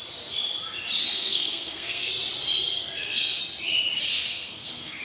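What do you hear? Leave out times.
Small birds chirping.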